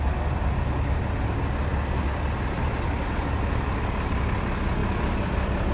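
Busy city street traffic, dominated by the steady low rumble of a heavy vehicle's engine running close by.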